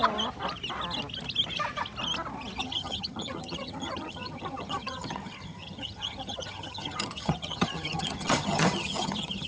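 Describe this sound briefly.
Native chicken chicks peeping continuously in a dense, high chorus, with a hen clucking now and then.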